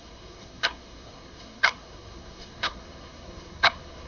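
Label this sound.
clock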